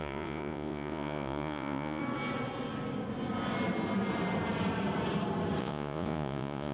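Aeroplane flying over, a loud steady engine rumble with a faint whine that slowly falls in pitch, growing louder about three and a half seconds in.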